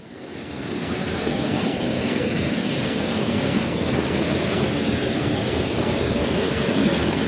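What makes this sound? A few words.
waterfall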